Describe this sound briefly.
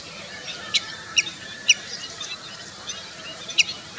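Common redshank calling.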